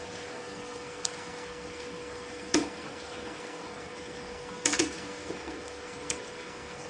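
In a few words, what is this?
ladle and pot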